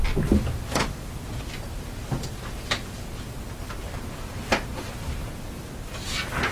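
Sheets of sketch paper being handled and laid on a wooden desk: soft rustling with scattered light taps, the sharpest about four and a half seconds in.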